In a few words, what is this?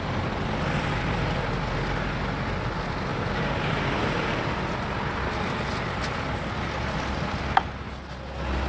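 traffic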